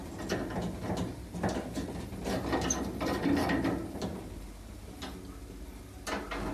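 Irregular metallic clicks and rattles from a rotisserie spit and its fittings being handled inside a gas oven.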